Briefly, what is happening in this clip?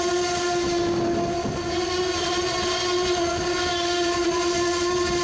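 Amtrak passenger cars rolling past on the rails, with a steady pitched tone that holds at one pitch under the rolling noise.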